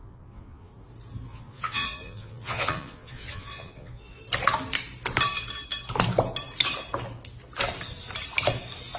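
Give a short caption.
Hands squeezing and stretching a clear, wet slime in a glass bowl.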